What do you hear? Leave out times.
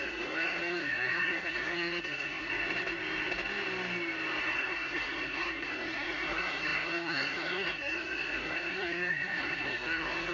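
Race car engine heard from inside the cockpit at speed, its pitch climbing and falling again and again as the car accelerates and slows for corners. A steady high whine runs over it.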